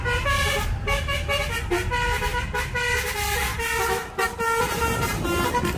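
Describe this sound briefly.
Basuri 'telolet' multi-tone horn playing a quick tune of short notes that step up and down in pitch, over the car's engine and road rumble.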